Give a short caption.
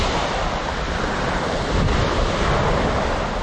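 Small sea waves breaking and washing up a shingle beach.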